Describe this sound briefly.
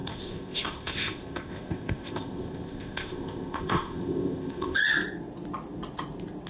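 Cockatiel pecking and cracking millet seeds: many small, faint clicks of beak and feet on the scale and table.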